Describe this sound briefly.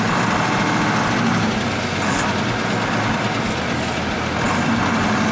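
Mercedes-Benz Unimog 1300 truck's six-cylinder diesel engine heard from inside the cab as the truck pulls away and drives off, the engine note rising and falling with throttle and gear changes.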